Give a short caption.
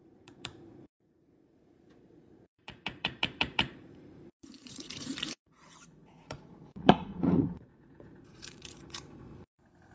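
Kitchen food-prep and handling sounds: a spoon scraping and dolloping thick white sauce into a small plastic cup, and clicks, taps and scrapes of utensils and plastic containers. They come in short snatches that start and stop abruptly.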